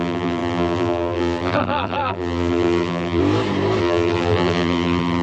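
Kawasaki KLX140 dirt bike's single-cylinder four-stroke engine running under changing throttle while riding a tight trail. A brief warbling sound comes about one and a half seconds in.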